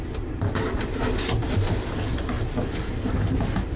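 Cardboard boxes being handled: a boxed replica helmet slid out of its outer cardboard box, with scraping and several light knocks in the first two seconds.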